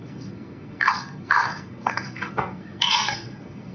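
Small glass prep dishes and utensils handled on a kitchen counter: three short clinks and knocks about one, one and a half and three seconds in, the last with a brief glassy ring.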